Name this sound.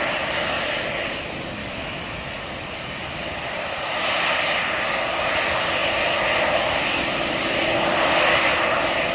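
jet engine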